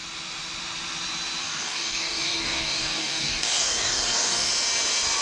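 A Ryobi cordless drill driving a screw into a deck board, its motor running steadily under rising load. About three seconds in, it gives way abruptly to a circular saw cutting a pressure-treated board, which is louder and has more hiss.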